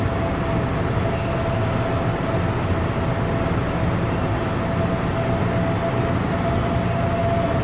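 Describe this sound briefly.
Hanshin red-body commuter train running, heard from inside the driver's cab.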